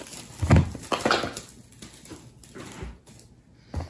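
A small cardboard speedcube box handled and knocked on a table: one sharp thump less than a second in, a few lighter knocks just after, and another knock as the box is set down near the end.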